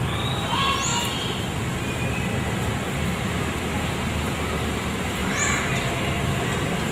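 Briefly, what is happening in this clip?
Outdoor background: a steady low rumble like distant traffic.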